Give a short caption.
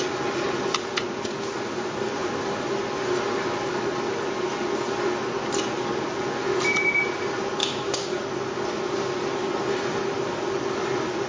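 YAC Japan YIK-016X automatic jacket ironing machine humming steadily, with scattered clicks, while a jacket is clamped onto its form.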